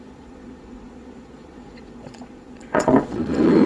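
A person drinking soda from a glass in a quiet room with a faint steady hum; about three seconds in, a sudden sharp knock, followed by a breathy voiced exhale.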